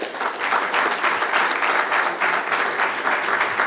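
Audience applauding: many hands clapping together, building up within the first second and then holding steady.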